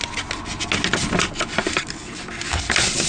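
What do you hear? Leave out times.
Paper rustling and crinkling as a sheet of printed paper is folded, smoothed by hand and unfolded on a cutting mat, with scattered light taps and knocks.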